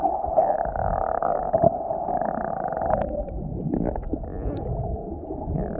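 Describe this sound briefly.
Muffled underwater sound from a camera held below the surface: a low watery rumbling and gurgling.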